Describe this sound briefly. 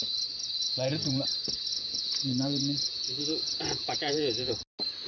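Night insect chorus: a steady, high, shrill trill with fast even pulsing, under short bursts of low voices.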